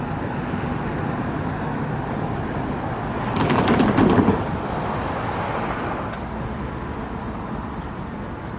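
Steady rumble of a freight train passing a grade crossing, with a short burst of rapid clattering and a heavy thump about three seconds in.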